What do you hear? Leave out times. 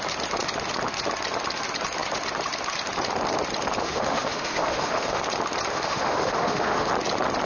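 Small vintage Ruston Hornsby stationary petrol engine running steadily, driving a water pump by a flat belt.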